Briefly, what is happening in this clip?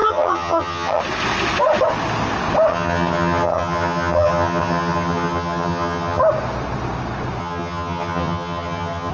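A dog barking in short bursts.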